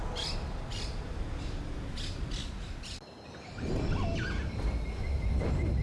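Birds chirping and squawking, short high calls at first, then longer calls. A low rumble swells in about halfway through.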